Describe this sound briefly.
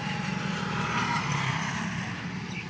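Motor vehicle engines on a road: a steady engine hum with vehicles passing.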